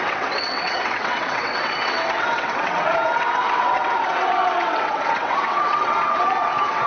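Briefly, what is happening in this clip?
Audience applauding steadily and loudly, with voices calling out among the clapping.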